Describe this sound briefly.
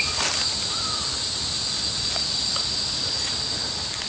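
Steady high-pitched chorus of summer insects in woodland.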